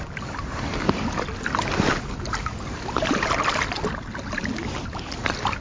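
River water splashing and sloshing against a float tube and waders as they are pushed through shallow water, with scattered small knocks and splashes.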